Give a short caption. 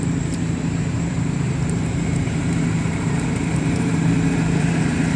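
Steady low hum of a motor vehicle's engine running, with a few faint clicks.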